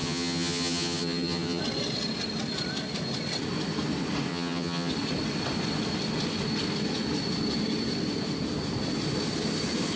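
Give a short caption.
Passenger train running at speed, heard from an open carriage window: a steady rumble and rush of air.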